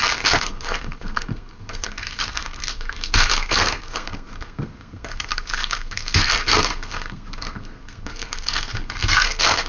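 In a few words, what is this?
foil wrapper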